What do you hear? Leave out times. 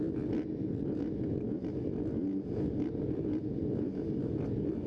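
Several motocross bikes' engines racing together, revving up and down continuously, their pitches rising, falling and crossing over one another.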